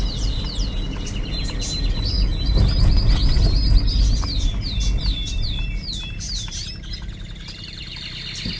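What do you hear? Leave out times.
Several birds singing.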